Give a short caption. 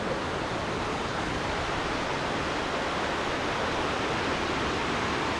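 Steady rushing road and wind noise of a car driving at speed on the highway.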